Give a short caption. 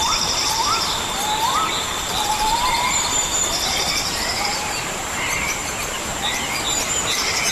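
Rainforest ambience.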